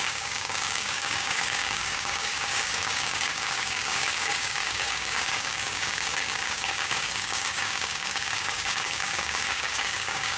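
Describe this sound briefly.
Pechay (bok choy) sizzling steadily in hot oil in a wok as a wooden spatula stirs and turns the leaves, with light scrapes against the pan.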